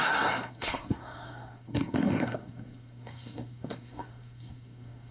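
Small metal clicks and clinks of a brass padlock plug and its pins being handled while the lock is repinned, the sharpest click a little under a second in, then lighter ticks.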